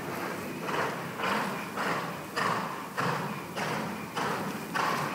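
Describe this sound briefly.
Ridden horse moving around a sand arena.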